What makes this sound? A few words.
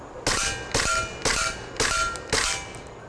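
airsoft pistol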